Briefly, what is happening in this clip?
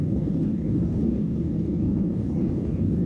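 Boeing 737-800 cabin noise while taxiing: a steady low rumble from the CFM56-7B engines at taxi power and the rolling airframe, heard from inside the cabin.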